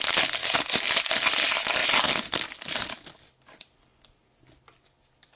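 Foil wrapper of a Topps Deco trading-card pack being torn open and crinkled by hand, stopping about two and a half seconds in. After that, only faint light ticks as the card stack is handled.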